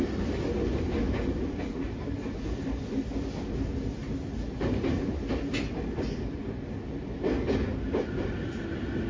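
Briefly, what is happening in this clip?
Cabin running sound of a JR East E231-3000 series electric train: a steady rumble of wheels on rail with occasional clacks.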